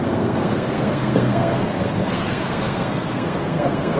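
An electric tram running along the street, with a steady rumble and a short hiss about two seconds in.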